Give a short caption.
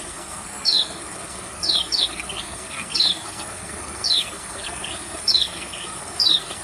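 Kecial kuning, a white-eye, calling.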